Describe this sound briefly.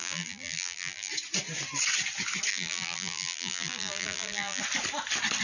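Sounds from a pug close by, with indistinct voices in the background and many short scuffs and clicks throughout.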